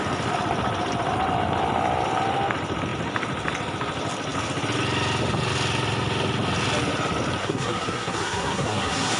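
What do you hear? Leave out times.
Busy city street traffic: motorcycle and other vehicle engines running and passing.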